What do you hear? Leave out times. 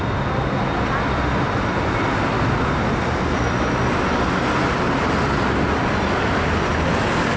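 Steady road traffic rumbling along a busy city street.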